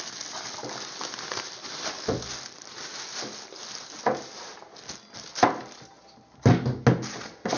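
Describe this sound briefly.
Clear plastic film and bubble-wrap packaging crinkling and rustling as it is pulled and stripped off a speaker and its cable, with many small crackles.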